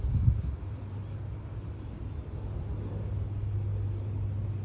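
Outdoor ambience: a low steady hum with a run of short, high chirps repeating a little under twice a second, and a brief thump about half a second in.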